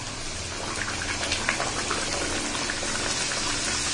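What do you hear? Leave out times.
Bhatura dough sizzling as it deep-fries in hot oil in a kadhai.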